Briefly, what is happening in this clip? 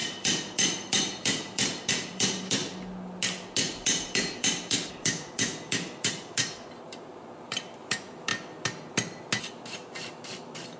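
Hand hammer striking a red-hot steel leaf in a curved hardy tool on an anvil, shaping it into a curve.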